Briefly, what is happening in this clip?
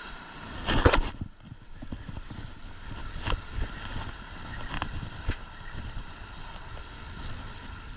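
Wind rumbling on the microphone over waves washing against the jetty rocks, with several sharp knocks and clicks of handling.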